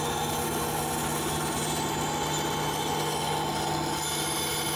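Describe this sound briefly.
Two sharp clicks.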